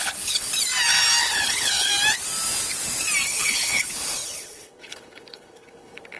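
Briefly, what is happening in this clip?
Grinder cutting discs cutting into sheet-steel bodywork, the disc screeching at a high wavering pitch in several long bursts.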